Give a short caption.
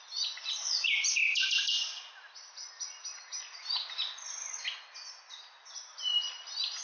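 Common nightingale singing.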